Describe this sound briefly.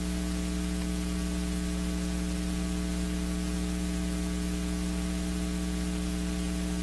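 Steady low mains hum with faint hiss, unchanging throughout: the background noise of a silent film that has no soundtrack of its own.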